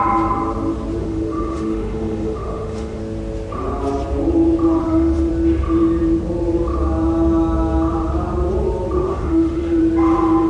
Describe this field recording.
Ackerstraße, Berlin - Waiting for the mass in Buddhist temple Fo-guang-shan. [I used an MD recorder with binaural microphones Soundman OKM II AVPOP A3]